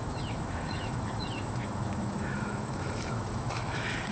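Outdoor garden ambience: a steady rushing background with a thin high whine, and a few short bird chirps in the first two seconds.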